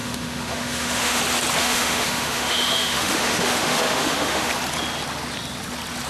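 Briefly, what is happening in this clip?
Boat under way.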